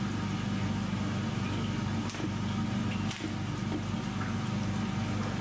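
A steady low mechanical hum, like a motor running, with a few faint clicks over it.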